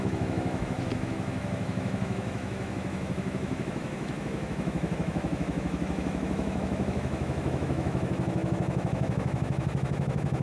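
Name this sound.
helicopter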